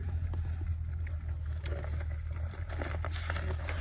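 Scattered faint clicks and rustles of fingers handling a live dung beetle over a wooden mortar, over a steady low hum.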